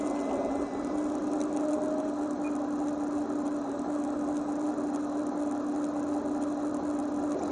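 Small electric motor of a radio-controlled model machine running at a steady speed, giving a steady whine that steps up slightly in pitch about a second in.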